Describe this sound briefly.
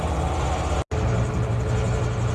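Cab of a 1968 Jeep Gladiator J3000 pickup at highway speed: a loud, steady engine drone with road and wind noise.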